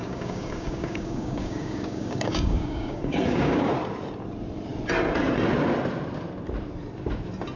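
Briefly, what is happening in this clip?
Metal standing-seam roof panels being handled and worked with hand tools.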